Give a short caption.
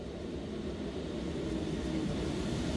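Locomotive-hauled EuroCity passenger train pulling into the station, its running noise growing steadily louder as it comes closer.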